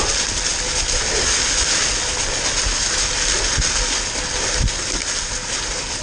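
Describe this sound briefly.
Mountain bike tyres rolling over a trail covered in dry fallen leaves: a steady crunching rustle.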